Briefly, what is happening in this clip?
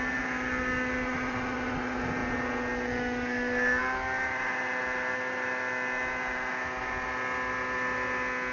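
Raptor 30/50-conversion nitro RC helicopter engine running loud at a steady pitch, held there by its governor.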